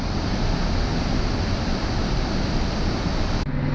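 Steady rushing roar of the waterfall and its white-water rapids. About half a second before the end the sound turns duller and a low steady hum comes in.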